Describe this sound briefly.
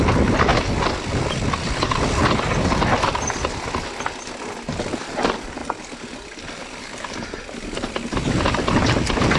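Electric mountain bike descending a rough, rocky dirt trail: tyres rolling and knocking over stones and ruts, the bike rattling over the bumps, and wind buffeting the microphone.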